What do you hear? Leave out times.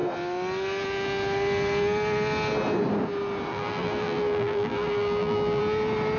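600cc sport motorcycle engine running hard at high revs on a race track, its pitch sinking and climbing again and again as the throttle and gears change.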